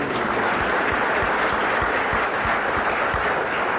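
Audience applauding, a large crowd clapping steadily.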